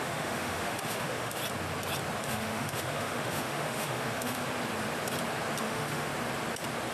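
Heavy rain pouring steadily, with short, irregular scraping strokes of a hand peeler taking the skin off a green papaya.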